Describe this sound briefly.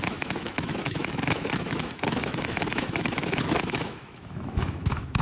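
Fireworks display: a continuous din of bangs and crackling from aerial shells and ground fountains.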